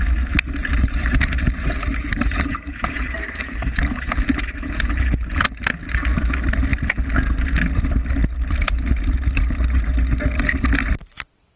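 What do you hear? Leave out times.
Wind buffeting a mountain bike's onboard camera microphone on a fast singletrack descent, a steady loud rush with a low rumble and scattered rattles and knocks from the rough trail.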